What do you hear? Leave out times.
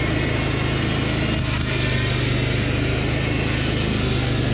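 Wood-Mizer bandsaw sawmill running, its engine under load as the band blade cuts into a large Douglas fir log.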